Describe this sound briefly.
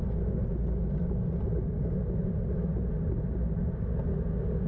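Steady loud rumble of wind and road noise on the microphone of a camera riding on a road bike at racing speed.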